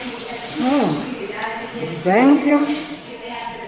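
A woman's wordless 'hmm' hums of enjoyment while tasting food. Her voice slides down in pitch about a second in and rises again a little after two seconds.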